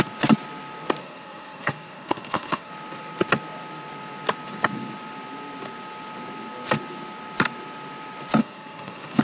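Keystrokes on a computer keyboard, single clicks and quick pairs at irregular spacing, with pauses between, over near silence.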